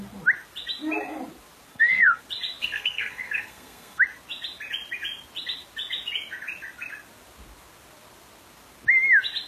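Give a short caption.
Caged merbah lekir, a bulbul, singing.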